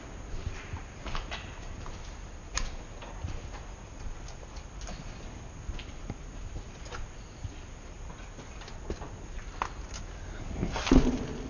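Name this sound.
footsteps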